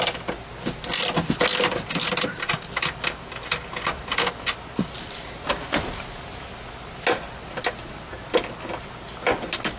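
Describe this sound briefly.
Socket ratchet wrench loosening a seat-track bolt on the floor of a car.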